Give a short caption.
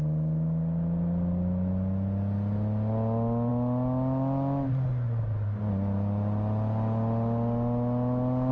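Exhaust of a 2009 Mitsubishi Eclipse GT's 3.8-litre V6 under way: it accelerates through two gears.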